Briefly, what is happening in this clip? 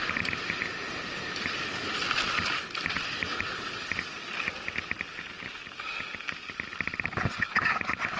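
Mountain bike rolling fast over a dry dirt trail: a steady rush of tyre and wind noise with frequent rattling clicks from the bike over the rough ground.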